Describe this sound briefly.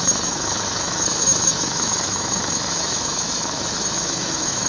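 Airbus fenestron-tail twin-turbine helicopter running on the ground with its rotor turning: a steady, high-pitched turbine whine over a constant rushing noise.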